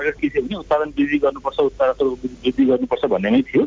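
Speech only: a person talking in Nepali, with a narrow, telephone-like sound.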